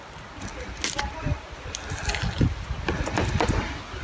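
Raw quail being pulled apart by hand on a plastic cutting board as its breastbone is worked free: soft wet squelches of the flesh and a few sharp little clicks of small bones.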